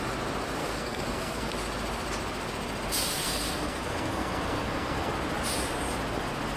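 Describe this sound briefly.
Steady rumble of heavy city traffic or passing transit vehicles.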